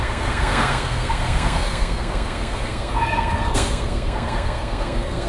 鹽埕區新樂街, Yancheng Dist., Kaohsiung City - Market area
Walking in the alley, Market area, Old shopping street, Traffic sound, Rain sound
Yancheng District, Kaohsiung City, Taiwan